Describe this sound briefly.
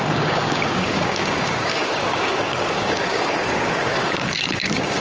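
River water running steadily around the wading angler.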